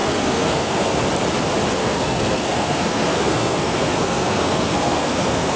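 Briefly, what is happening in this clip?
Stream water running, a loud, steady rush with no breaks.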